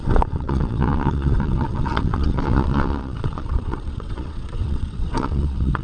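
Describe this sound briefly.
Mountain bike ridden along a rough dirt trail: tyres running over dirt and stones, with frequent knocks and rattles from the bike over bumps, and wind buffeting the microphone.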